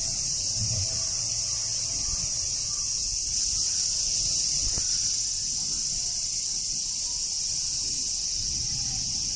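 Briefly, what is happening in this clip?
A steady, high-pitched insect chorus.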